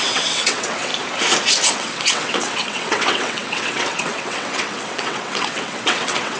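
A person chewing and biting into mung bean pancake, giving irregular small crackles and clicks, over steady falling rain.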